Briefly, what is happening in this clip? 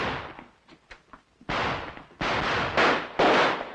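A sustained exchange of gunfire in a 1930s film soundtrack.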